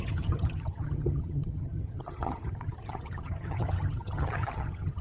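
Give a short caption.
Bare feet wading through shallow water, with an irregular sloshing and splashing of the steps and wind rumbling on the microphone.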